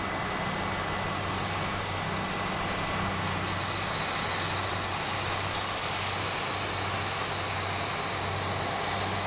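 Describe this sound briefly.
Claas Lexion 750 Terra Trac combine harvester running under load while harvesting grain: a steady, loud engine drone with a dense mechanical rush over it and thin constant whines high above.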